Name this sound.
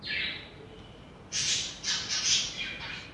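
bird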